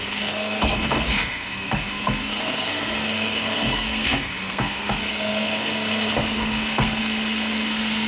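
Centrifugal juicer's motor running with a steady whir while produce, the last of it cucumber, is pushed through, with irregular sharp knocks as pieces hit the spinning basket.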